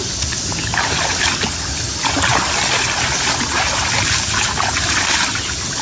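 Shallow pond water sloshing and splashing softly and irregularly as people wade and crouch in it.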